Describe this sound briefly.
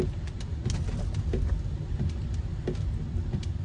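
A car driving through heavy rain: a steady low road rumble with many irregular sharp taps of raindrops striking the car.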